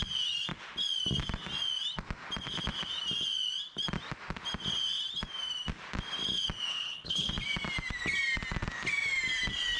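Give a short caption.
Consumer fireworks firing in rapid succession: sharp pops and bangs mixed with short whistles that fall in pitch, one after another.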